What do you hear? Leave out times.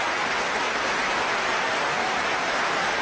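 Steady, even hiss of noise.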